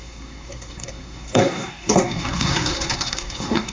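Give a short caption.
Soft hiss of sugar being poured from a stainless steel bowl onto grated apples.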